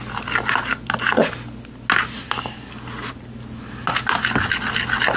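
Plastic spoon stirring and scraping a wet glue-and-contact-solution slime mixture in a small plastic tub, with sharp clicks and knocks of the spoon against the tub's sides, coming in spells. The slime is being activated but is still runny.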